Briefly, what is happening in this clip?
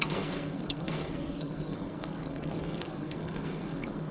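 Coal forge fire burning with its air supply running as a steady hum.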